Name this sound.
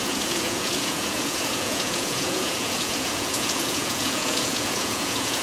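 water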